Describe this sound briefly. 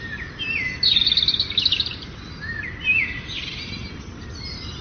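Birds chirping and singing, in repeated bouts of fast, high trilling notes over a faint steady background hiss.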